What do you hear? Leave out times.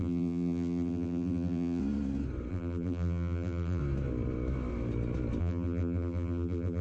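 TM 250EN's 250 cc two-stroke single-cylinder enduro engine being ridden, its revs climbing and dropping over and over with the throttle.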